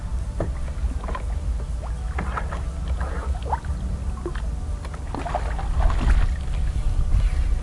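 Water splashing and sloshing as a hooked fish is drawn over a landing net at the surface and lifted out, with wind rumbling on the microphone, loudest about five and a half to six and a half seconds in.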